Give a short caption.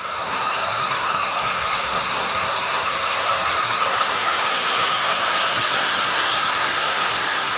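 Water flowing steadily in stone-lined irrigation channels.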